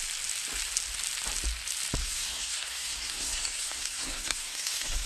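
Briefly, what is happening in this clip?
Smoked moose meat frying in a cast iron pan over a campfire: a steady sizzle with scattered pops and crackles.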